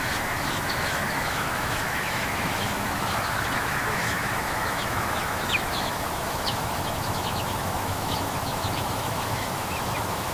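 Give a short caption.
Wetland ambience.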